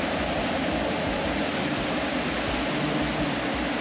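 Fast, muddy river water rushing and churning over rocks right at the microphone: a steady, dense rush. The river is swollen by rainy-season rain.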